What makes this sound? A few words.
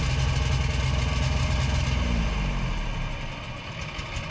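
winch engine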